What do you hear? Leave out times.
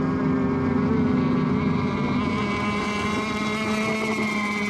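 Engines of several racing radio-controlled model boats running at high revs together, their overlapping pitches wavering up and down as the boats speed along and turn.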